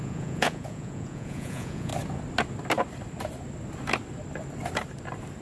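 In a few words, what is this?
sticks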